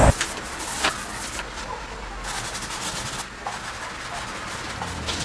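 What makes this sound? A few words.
pastel on paper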